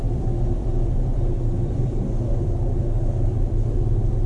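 Steady low hum and rumble of a machine running, unchanging throughout.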